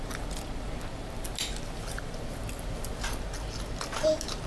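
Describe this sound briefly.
Close-miked chewing of fried flounder, with scattered sharp clicks and small crackles as the crispy fried fish is picked apart by hand. A steady low hum runs underneath.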